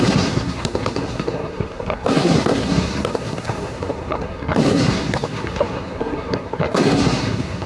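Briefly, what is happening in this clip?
A 238-shot compound fireworks cake firing a continuous barrage of shots and bursting shells, with crackling between.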